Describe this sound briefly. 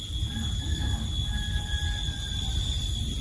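A steady, high-pitched whine over a constant low rumble.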